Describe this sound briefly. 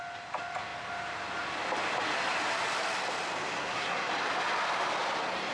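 Japanese level-crossing alarm ringing in a steady, regular ding-ding rhythm.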